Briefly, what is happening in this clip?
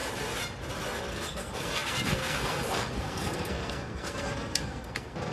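Class 08 diesel shunter on the move, its English Electric six-cylinder diesel giving a steady low rumble, with scattered clicks and knocks from the train.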